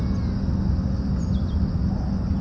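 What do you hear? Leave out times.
Outdoor ambience: a steady low rumble under a constant high-pitched insect buzz, with short bird chirps scattered throughout.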